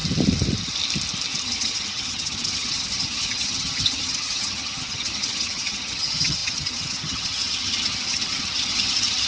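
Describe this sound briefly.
Streams of water pouring onto a gas grill's metal lid and control panel and splashing onto concrete, a steady gushing splash, with occasional low rumbles.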